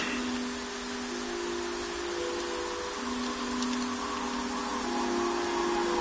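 Room tone: a steady hiss with faint humming tones that shift in pitch every second or two, and no distinct event.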